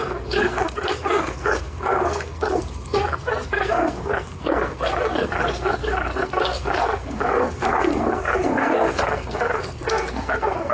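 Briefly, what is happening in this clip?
Meerkat pups growling and squabbling as they feed, a dense, busy run of small animal sounds.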